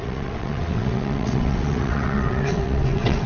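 Steady engine and road rumble of a car driving slowly, heard from inside the cabin. A few sharp knocks and rattles come as the car jars over bumps.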